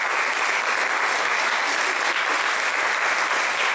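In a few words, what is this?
audience applause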